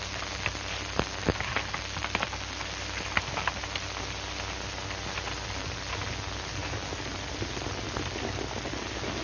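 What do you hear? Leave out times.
Steady hiss and hum of an early-1930s film soundtrack under an action scene.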